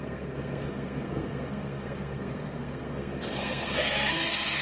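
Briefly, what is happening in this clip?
Handheld electric drill drilling a pilot hole into a wall for a mounting screw.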